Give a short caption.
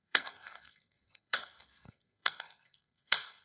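Metal spoon mixing raw goat liver pieces with spice paste in a bowl.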